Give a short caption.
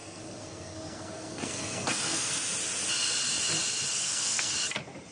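Malivia pneumatic drilling-and-screwing machine running a test cycle.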